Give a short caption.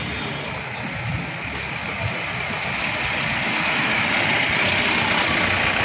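Street traffic noise.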